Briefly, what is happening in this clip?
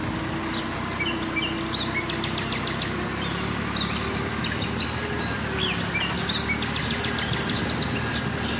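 Many small birds chirping in short, quick calls, over the steady drone of a tractor engine running.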